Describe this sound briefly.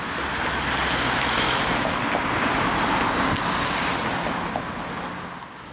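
Road traffic passing close by: cars driving past one after another, their tyre and engine noise swelling and easing.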